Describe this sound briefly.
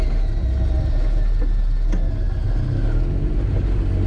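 Arctic Cat Wildcat Trail 700 side-by-side's engine running on a rough dirt trail, its pitch rising and falling several times as the throttle is opened and eased off.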